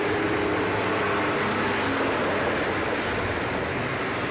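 Steady distant city background noise with a faint engine drone whose pitch slides slowly; no distinct firework bangs stand out.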